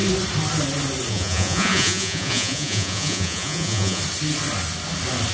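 A steady hiss that starts abruptly and keeps on evenly, with a faint murmur of voices beneath it.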